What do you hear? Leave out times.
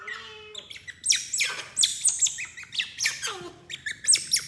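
Baby otter pups squeaking: quick, very high chirps and squeals.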